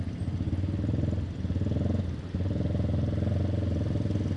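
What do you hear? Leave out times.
Motorcycles riding through town traffic: a steady low engine rumble mixed with wind rumble on the microphone.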